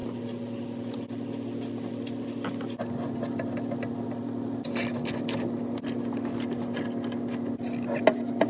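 A steady low mechanical hum with light metallic clicks and clinks of hand tools and small screws on a steel heat shield. Sharper clinks come about five seconds in and several more near the end.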